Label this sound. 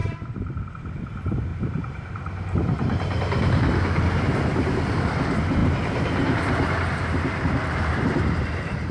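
train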